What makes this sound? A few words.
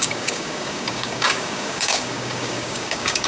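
electric screwdriver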